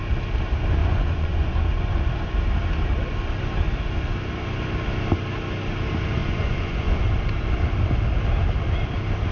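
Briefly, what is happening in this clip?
Speedboat with an outboard motor running at speed: a steady low engine drone under the rush of the hull and wake over the water.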